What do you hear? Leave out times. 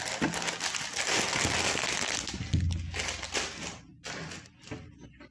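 Clear plastic shrink wrap crinkling and tearing as it is peeled off an e-reader folio case, a long continuous stretch loudest soon after it starts. Before it come scattered clicks and knocks of a cardboard box being handled and opened.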